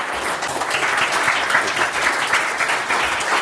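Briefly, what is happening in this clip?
Audience applauding.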